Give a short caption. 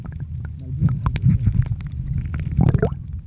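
Muffled underwater sound picked up by a camera microphone submerged in the sea: a low rumble with scattered clicks and gurgles.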